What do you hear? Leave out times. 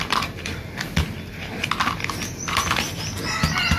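Hard plastic toys being handled and bumped together: a series of sharp clicks and knocks as a toy car is pushed into a plastic toy cow.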